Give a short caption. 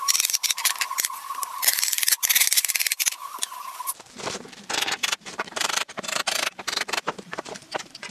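Hammer driving nails through pallet-wood crossbars into the slats: a rapid run of sharp knocks on wood.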